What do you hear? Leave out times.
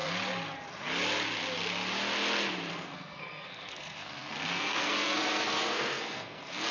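Monster truck's supercharged V8 revving hard and repeatedly, rising and falling in pitch.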